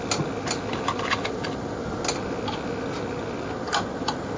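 Scattered light clicks and taps of hands handling a plastic model kit and setting a small glass bottle down on a workbench. A sharp tap comes at the start and another about four seconds in, with softer clicks between.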